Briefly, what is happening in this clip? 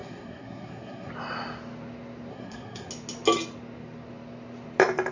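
An aluminium drink can clinking and knocking on a hard tabletop as it is handled and set down.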